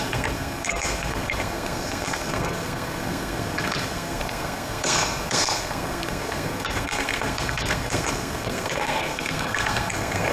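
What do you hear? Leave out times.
Typing on a computer keyboard.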